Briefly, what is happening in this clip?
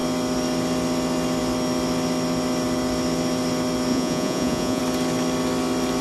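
Sun Joe SPX3000 electric pressure washer running steadily, driving a sewer jetter hose into a clogged kitchen drain line: a steady pitched motor-and-pump hum over the rush of water.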